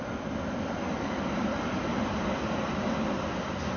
Soundscapes > Urban
testaudio3 hel
Electric tram operating on metal rails. High-pitched rail friction and metallic wheel screech, combined with steady electric motor hum. Rhythmic clacking over rail joints, bell or warning tone faintly audible. Reflections of sound from surrounding buildings, creating a resonant urban atmosphere. Recorded on a city street with embedded tram tracks. Recorded on iPhone 15 in Helsinki. Recorded outdoors at a tram stop on a busy urban street. Used for study project purposes.
helsinki, tram, urban